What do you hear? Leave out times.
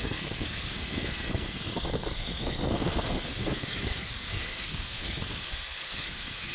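Angle grinder running at full speed with a steady motor whine.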